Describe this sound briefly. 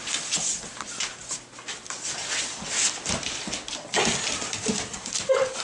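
Tibetan Mastiff puppies tussling over a tug toy: irregular scuffing, scrabbling and mouthing noises on a wooden floor.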